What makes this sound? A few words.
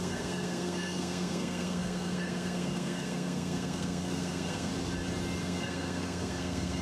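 passenger train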